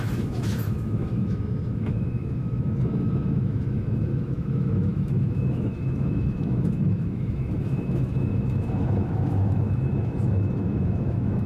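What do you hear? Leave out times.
Running sound inside a JR Hokkaido 789-series electric motor car at steady speed: a continuous rumble of wheels on rail, with faint steady whines from the Toshiba IGBT VVVF inverter traction drive coming and going.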